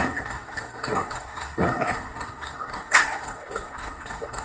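Forklift engine running steadily, crossed by four sharp knocks; the loudest comes a little after three seconds in.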